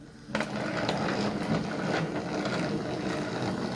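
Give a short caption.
O gauge model train running on its track.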